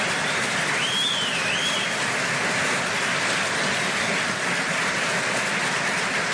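Audience applauding steadily in a lecture hall, with a brief whoop about a second in.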